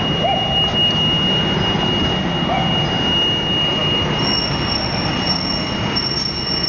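Spartan Gladiator fire engine idling, a steady diesel rumble with a thin, steady high whine over it and a second, higher whine joining about halfway.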